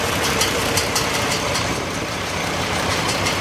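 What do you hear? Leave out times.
1954 Cockshutt Model 40 tractor engine idling steadily, with faint, irregular high ticks over the low running note.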